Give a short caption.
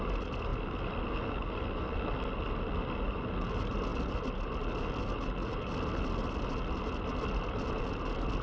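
Steady wind rush buffeting the microphone, with tyre and road noise, from a road bike ridden at speed.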